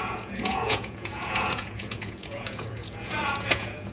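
Scattered light clicks and taps of a knife working against the cheesecake's packaging to pry the cake out, with sharper clicks about a second in and near the end.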